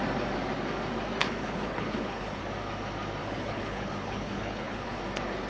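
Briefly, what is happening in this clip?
Range Rover Classic's Rover V8 petrol engine running steadily at idle, shortly after its first start in 11 years.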